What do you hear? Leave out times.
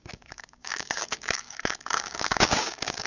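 A foil trading-card pack wrapper being torn open and crinkled.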